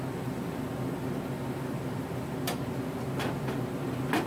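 Steady low hum over vegetables cooking in a wok, with a few sharp clinks of a metal spatula against the wok in the second half; the loudest clink comes just before the end.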